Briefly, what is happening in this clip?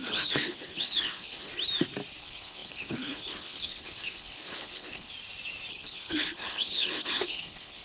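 Crickets chirping steadily in a fast pulsing trill.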